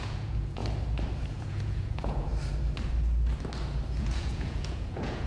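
Scattered taps and light thumps of footsteps and movement on a wooden floor, over a steady low rumble.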